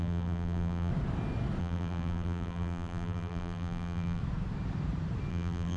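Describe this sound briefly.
Busy city street traffic, mostly motorbikes with cars and trucks, running as a steady rumble.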